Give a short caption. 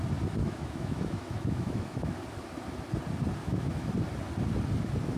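Moving air buffeting the microphone: an uneven low rumble that rises and falls.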